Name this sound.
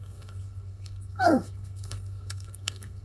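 spoons, voice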